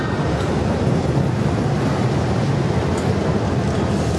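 Departing heritage train rolling past the platform: the teak Metropolitan coaches, then the electric locomotive Sarah Siddons at the rear, with a steady rumble of wheels on the rails. A brief high ringing tone sounds right at the start.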